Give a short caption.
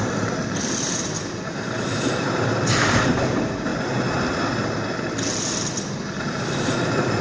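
Horizontal veneer slicer running.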